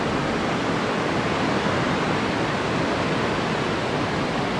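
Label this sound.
ambient noise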